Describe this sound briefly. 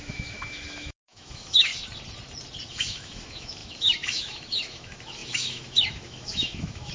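Birds chirping again and again in short, quick downward-sliding notes.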